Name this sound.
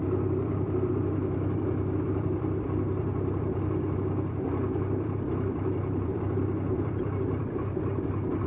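tractor engine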